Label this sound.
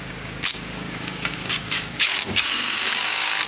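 power tool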